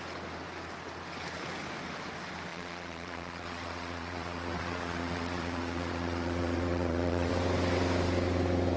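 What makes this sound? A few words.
light aircraft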